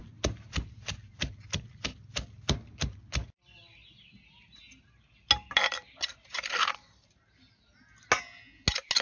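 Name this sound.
mortar and pestle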